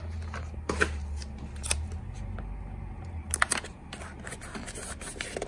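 Hands applying a round sticker to a purple corrugated cardboard mailer box: a few sharp clicks and taps of fingers and nails on the cardboard, over a low hum that fades about two seconds in.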